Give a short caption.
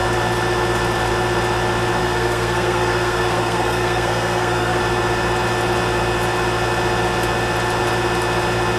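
A steady machine hum made of several fixed tones, like a fan or appliance running in a small room.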